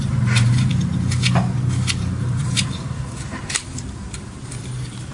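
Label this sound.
threaded mount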